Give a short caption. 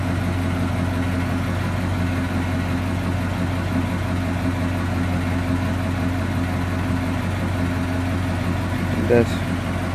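Steady low mechanical hum from the parked 1959 Ford Galaxie, even and unchanging throughout.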